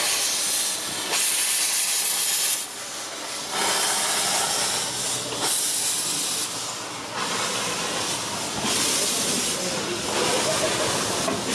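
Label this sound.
steam locomotive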